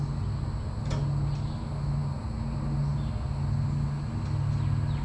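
A low steady machine hum that swells and eases slightly about once a second, with a single click about half a second in.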